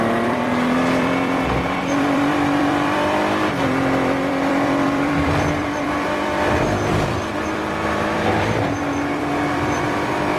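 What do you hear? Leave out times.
Ginetta G56 GTA race car's 6.2-litre V8 accelerating hard from inside the cockpit.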